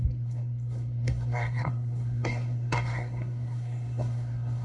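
A wooden spoon stirring chicken pieces in a hot non-stick pan, knocking against the pan several times at irregular intervals over a soft sizzle of frying, with a steady low hum underneath.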